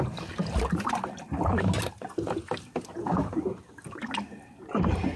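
A large zander in a landing net being hauled aboard a fishing boat, with irregular knocks and bumps of the net and its frame against the boat. The loudest is one heavy thump about five seconds in.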